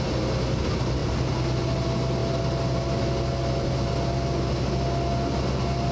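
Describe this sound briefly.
Interior sound of a 2003 New Flyer D40LF city bus under way: its Cummins ISL diesel and Voith D864.3E automatic transmission run with a steady hum and whine.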